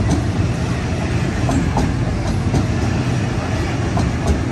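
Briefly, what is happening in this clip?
Sydney Trains Waratah double-deck electric train running past close by.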